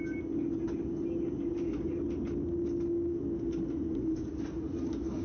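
Siemens Combino tram running along the track, heard from inside: a steady motor whine over a low rumble, with irregular clicks and clatter from the wheels on the rails.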